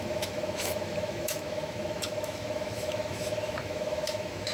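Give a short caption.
Close-up eating sounds: chewing and wet mouth smacks, and fingers mixing rice and curry on a steel plate, heard as irregular sharp clicks. A steady hum runs underneath.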